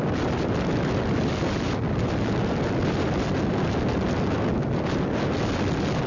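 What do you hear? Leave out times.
Loud, steady wind rushing over the microphone of a moving motorbike, with the ride's vehicle noise underneath.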